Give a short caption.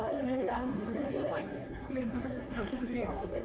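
People talking, several voices overlapping in conversation.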